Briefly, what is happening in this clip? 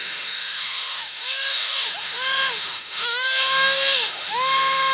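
AquaCraft Cajun Commander RC airboat's electric motor and caged propeller whining, powered by a 3S LiPo pack.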